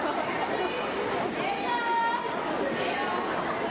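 Crowd chatter in a large gymnasium, many voices talking at once. About two seconds in, one high voice calls out briefly over the crowd.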